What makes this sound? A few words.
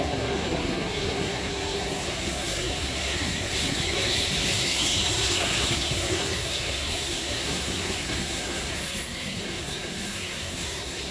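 freight train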